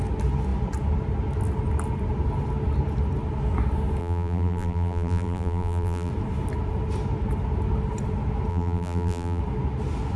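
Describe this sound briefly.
A person eating a fried chicken sandwich: faint, scattered small clicks and rustles of chewing and handling the sandwich and its paper wrapper over a steady low room hum.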